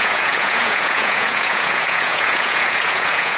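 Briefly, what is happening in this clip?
Large concert audience applauding, dense and steady clapping throughout.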